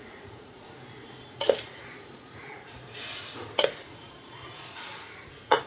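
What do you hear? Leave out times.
A metal spoon clinking against a stainless steel bowl as spoonfuls of flour are added.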